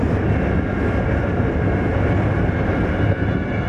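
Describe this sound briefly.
CFR LDH1250 diesel-hydraulic locomotive and its wagons on the move, heard from aboard: a steady rumble of engine and wheels on the track.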